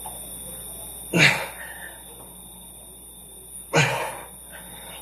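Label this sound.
breathing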